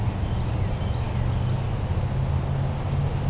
Manning Rd SW, Marietta, GA, USA - Laurel Park - Pond
One of the ponds at Laurel Park. The recorder was placed on a picnic table to capture the soundscape of the surrounding area. Birds, park visitors, children playing, traffic, people walking around the pond, and noises from the nearby houses can all be heard. The water in the pond is still and produces no sound of its own.
[Tascam Dr-100mkiii & Primo EM272 omni mics]
Georgia, United States, 17 February